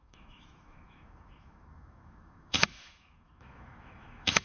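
Two shots from a Rainson Edge-X .22 air rifle, about 1.7 seconds apart, each a sharp crack with a brief tail.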